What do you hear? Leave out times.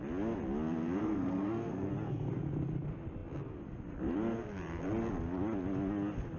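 Racing vehicle engine at high revs, its pitch climbing and dropping again and again as it accelerates, shifts and backs off through the course.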